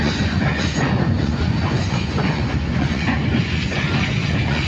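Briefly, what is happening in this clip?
Long freight train of covered hopper wagons rolling past close by: a steady, loud rumble of steel wheels on rail with repeated clacks as the wheels cross rail joints.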